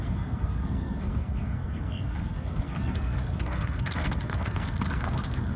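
Outdoor yard ambience: a steady low rumble with faint bird calls, and a burst of sharp clicks and scuffs about four seconds in as two large dogs run and play on bare dirt.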